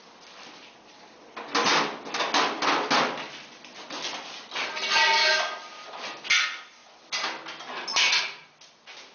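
Hammer knocking on the steel base and frame of an automatic wall-plastering machine being assembled: a series of sharp metallic knocks, with one louder ringing clang about five seconds in.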